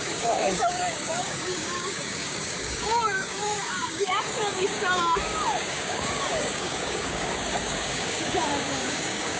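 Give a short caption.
Shallow rocky brook running over stones.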